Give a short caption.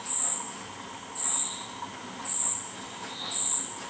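A cricket chirping.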